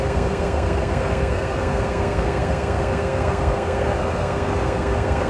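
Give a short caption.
Boeing 737 Classic full flight simulator cockpit with the simulated jet engines at taxi idle: a steady, even rush over a low rumble, with a held hum-like tone.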